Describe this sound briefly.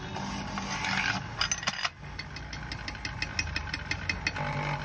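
Electric juicer running as fruit pieces are pushed down its feed chute and ground, with street traffic and voices in the background.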